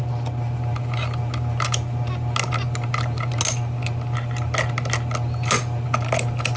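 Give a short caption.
Small plastic model garbage carts being handled on a wooden tabletop and against a model rear-loader truck.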